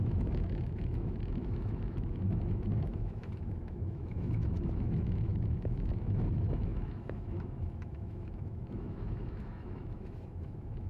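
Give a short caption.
Cabin noise of a 2007 Volvo V50's four-cylinder 2.0 diesel and its tyres on a snow-covered road.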